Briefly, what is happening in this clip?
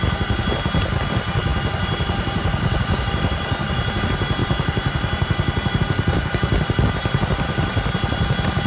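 Helicopter in flight, heard from aboard: a steady low rotor and engine rumble with a fast flutter, overlaid by several steady high whines.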